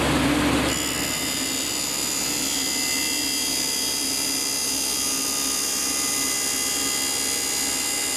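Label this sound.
table saw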